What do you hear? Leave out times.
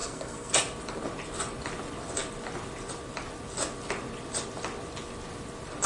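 Eating corn on the cob.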